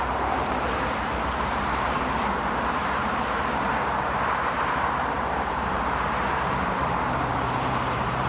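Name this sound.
traffic and train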